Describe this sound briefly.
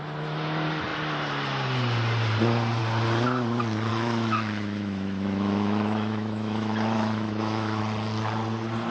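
Racing car engine, a small-displacement group N hillclimb car, revving hard and changing gear as it climbs, its pitch rising and falling again and again.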